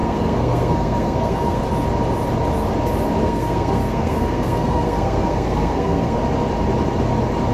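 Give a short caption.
A steady machine hum and rush with a thin steady whine over it, unchanging throughout.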